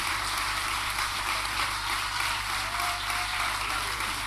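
Audience applauding steadily, a dense patter of many hands. A low held note from the band stops just as it begins.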